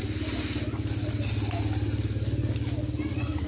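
A small engine running steadily nearby, a low pulsing hum, with faint high chirps over it and a single sharp click about one and a half seconds in.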